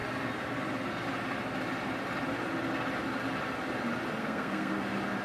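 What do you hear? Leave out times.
Steady mechanical hum with a hiss, the constant background noise of a workshop.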